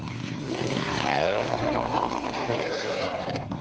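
Harley-Davidson XR1200's air-cooled V-twin motorcycle engine running and revving, its pitch rising about a second in and then winding back down.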